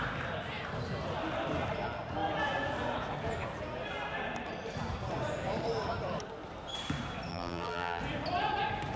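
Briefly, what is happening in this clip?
Players' voices echoing in a large indoor sports hall, with a basketball bouncing on the court floor now and then.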